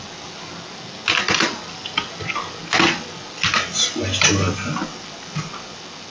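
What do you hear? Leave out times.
Computer keyboard keys clicking.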